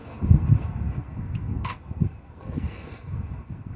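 Irregular handling noises: a few dull knocks and short rustles, with no steady whine of a running grinder.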